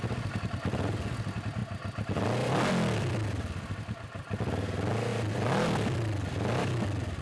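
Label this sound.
motorcycle exhaust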